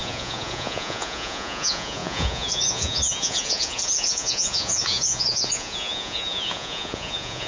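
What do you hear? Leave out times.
Outdoor ambience of birds chirping.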